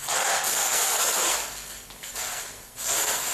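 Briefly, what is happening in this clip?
Plastic shopping bags rustling and crinkling as they are handled and emptied, with occasional knocks of grocery items set down on a table.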